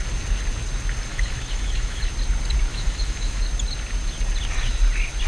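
Wind buffeting an action camera's microphone: an uneven low rumble, with faint scattered high ticks and chirps above it that grow busier in the second half.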